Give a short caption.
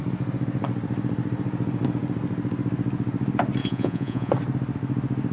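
Car engine idling steadily with a fast, even beat. A few light clicks and taps come over it.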